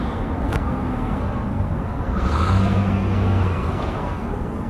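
Outdoor traffic noise: a motor vehicle's engine hum rises and passes, loudest from about two and a half to four seconds in, over a steady low rumble. A single sharp click just under a second in.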